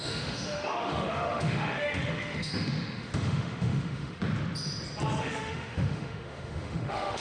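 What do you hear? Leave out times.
Basketball game sounds in a large gym: a ball bouncing on a hardwood court with scattered knocks, under a steady clamour of players' voices that echoes in the hall.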